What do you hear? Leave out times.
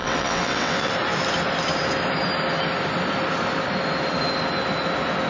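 A string of EMD SD70ACe diesel-electric locomotives passing close by.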